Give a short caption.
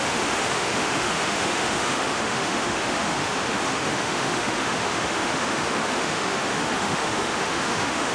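Whitewater river rapids rushing: a loud, steady wash of churning water with no breaks.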